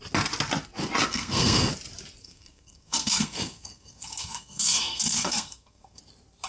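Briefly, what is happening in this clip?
Raw rack of ribs being handled on a metal baking sheet and set into an Instant Pot's stainless steel inner pot, with clinks and scrapes of metal. The noise comes in about four short spells with quiet gaps between them.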